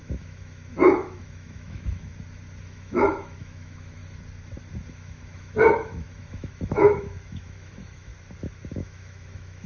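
3-week-old Cane Corso puppy giving five short barks, one to two and a half seconds apart.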